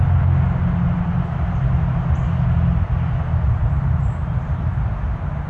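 Steady low engine hum from distant motor traffic, with a few faint, high, short bird chirps over it.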